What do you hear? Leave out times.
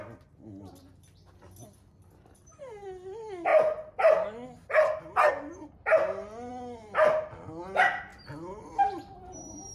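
Australian cattle dog (blue heeler) barking in sharp, repeated barks, with whining and yelps in between. The barks come in runs.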